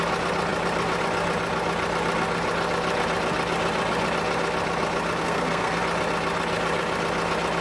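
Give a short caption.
Engine powering a circular sawmill running steadily at a constant speed, a continuous even hum with no change in load.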